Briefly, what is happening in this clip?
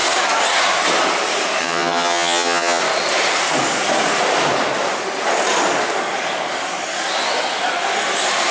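Electric radio-controlled cars, including a Traxxas Slash 4x4 short-course truck, being driven around a track. Their motors whine, rising and falling in pitch as they accelerate and slow.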